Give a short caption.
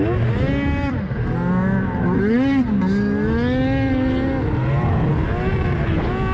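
Two-stroke triple snowmobile engine, heard from on board, revving hard as the sled is ridden across snow: the pitch climbs and drops again and again.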